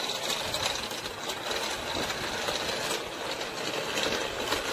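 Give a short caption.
Small electric gear motors of an Arduino-built robot car whirring steadily as it drives.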